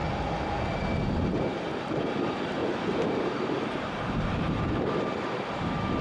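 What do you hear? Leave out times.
Aircraft engines running, a steady rumble with a faint high whine.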